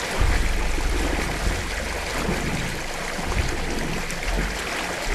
Maneiciai., Lithuania, water pipe bass